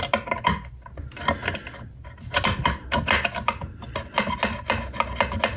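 Light metallic clicks and taps in quick clusters as a thin steel throat plate positioning bracket is slid and set into place against the metal parts of a Singer 500J sewing machine.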